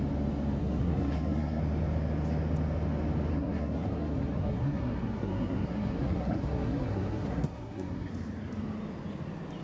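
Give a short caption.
Engine drone with tyre and wind noise heard from inside a moving car.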